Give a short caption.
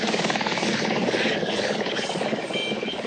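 Coastguard search-and-rescue helicopter running.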